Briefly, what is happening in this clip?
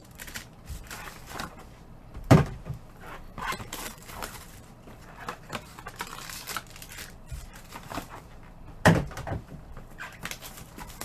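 Foil-wrapped trading card packs and their cardboard boxes being handled, the foil crinkling and tearing.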